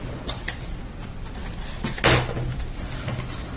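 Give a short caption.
Paper and cardstock being handled on a craft table: small rustles, clicks and taps.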